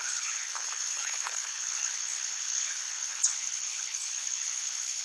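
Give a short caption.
Steady high-pitched insect drone, with a few sharp clicks.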